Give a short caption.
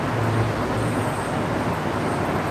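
Steady background hiss of room noise, with no speech.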